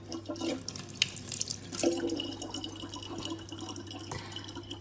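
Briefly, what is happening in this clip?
A steel pet bowl scraping and clattering on a wooden floor in short, separate bursts.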